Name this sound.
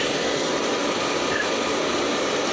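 hair dryer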